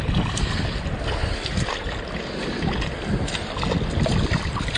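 Wind buffeting the microphone in an uneven low rumble, with shallow water lapping and small splashes and clicks around the wader.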